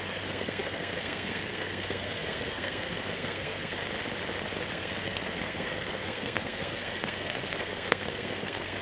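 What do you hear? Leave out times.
Steady hiss with a low hum and faint crackle from the transfer of silent newsreel film.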